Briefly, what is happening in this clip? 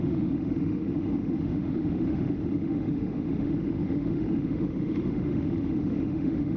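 Steady, low cabin roar of a Boeing 737-800 in descent, the rush of airflow and its CFM56-7B jet engines heard from inside the passenger cabin.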